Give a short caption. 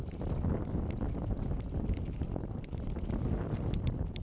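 Wind buffeting the camera microphone, with the mountain bike's rattles and clatter and its tyres running over a leaf-strewn dirt trail at speed.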